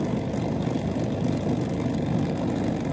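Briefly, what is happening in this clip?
Tractor engine running steadily under load, driving a DIFCO rotary implement as it works through the soil.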